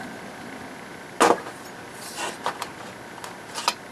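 A finned server heatsink set down into an aluminium chassis: one sharp metallic knock about one and a half seconds in, followed by a few faint clicks and a brief scrape as it is settled into place.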